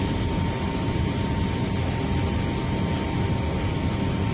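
Steady, even mechanical rumble, like machinery running nearby, with a faint constant high whine.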